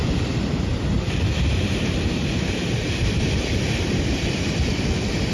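Ocean surf breaking and washing on the shore, mixed with wind buffeting the microphone as a gusty low rumble. The hiss of the surf swells about a second in.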